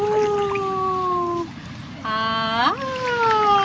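Wordless drawn-out voice sounds, cooing rather than speech. There is one long held note that drifts slightly down in pitch. After a short pause comes a lower note that sweeps sharply up into a second long, falling note.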